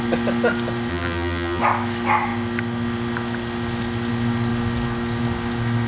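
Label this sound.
hum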